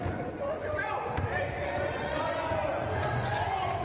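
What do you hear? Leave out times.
A basketball being dribbled on a hardwood gym floor, with indistinct voices from players and crowd echoing in a large hall.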